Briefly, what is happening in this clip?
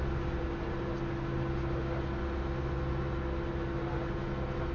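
Open car ferry's diesel engines running steadily at cruising speed: a continuous low rumble with a steady hum over it.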